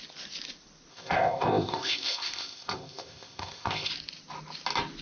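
Handling noise from a cable being tied back with a cable tie: about five separate light clicks and knocks, spread out over a few seconds.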